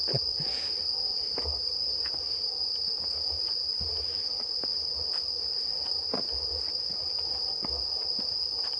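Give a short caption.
Steady, high-pitched chorus of crickets singing without a break.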